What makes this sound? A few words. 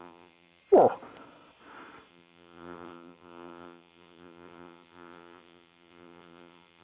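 rifle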